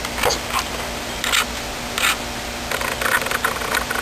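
Handling noise from reloading a plastic-tube barrel with a thin rod: one sharp click about half a second in, then faint scattered clicks and scrapes of plastic and rod.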